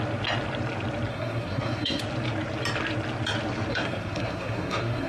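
Metal spoon clinking against a pan and crab shells as seafood in coconut sauce is spooned out onto a plate of rice. About seven sharp clinks, the loudest about one and a half seconds in, over a steady low hum.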